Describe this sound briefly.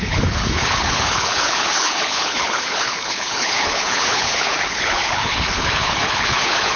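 Wind rushing and buffeting over the microphone of a camera carried by a downhill skier, with the hiss of skis sliding on snow.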